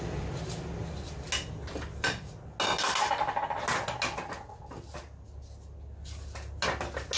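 Metal parts of a BMW Z3 strut assembly clinking and knocking as the strut is pulled apart from its compressed coil spring and spring compressors. The knocks are scattered, loudest in a cluster about two and a half to four seconds in, over a low hum that fades early on.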